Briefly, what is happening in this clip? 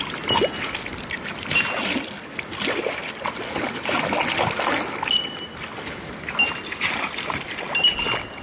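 German wirehaired pointer wading through shallow water over stones.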